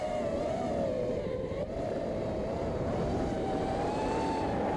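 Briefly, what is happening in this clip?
Motor and propeller of a low-flying radio-controlled aircraft, heard from its onboard camera.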